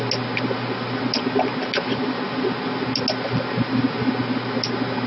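Computer mouse clicking, about seven faint sharp clicks at irregular intervals, some in quick pairs, over a faint steady low hum.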